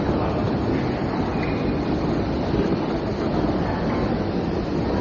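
Steady low ambient rumble with no distinct events, the kind of street or transit background heard while walking.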